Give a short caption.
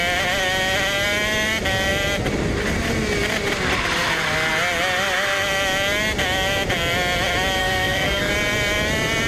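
Modena Engines 125 cc KZ two-stroke shifter-kart engine at full race pace, heard from on board. Its pitch climbs in repeated rising sweeps as it is taken up through the gearbox, falls away into the corners, and climbs again on the exits.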